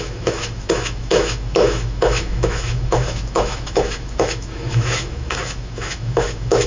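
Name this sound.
safety razor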